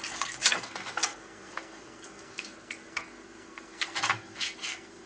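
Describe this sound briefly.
Scattered crackles and clicks of hands handling sheets of dry yufka flatbread: pieces broken off the brittle sheet and, dipped in water, laid and pressed into a metal baking tray. A steady low hum runs underneath.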